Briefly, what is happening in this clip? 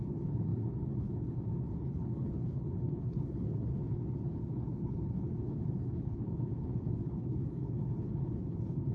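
Steady low rumble of an Airbus A330-200 passenger cabin in flight: engine and airflow noise, with a faint steady whine above it.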